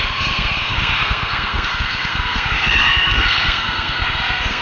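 Busy volleyball-tournament hall din: a steady wash of many voices from players and spectators across a large hall with several courts in play, with scattered thumps of volleyballs being hit and bounced.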